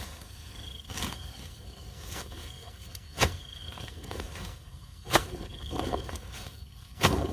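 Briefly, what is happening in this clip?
A digging tool chopping into soil and roots to dig out banana suckers.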